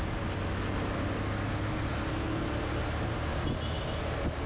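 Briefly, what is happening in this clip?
Motorcycle riding on a road: the engine running, with a steady rumble of wind and road noise on the action camera's microphone.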